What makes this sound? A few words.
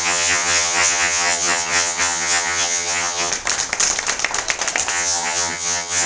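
applause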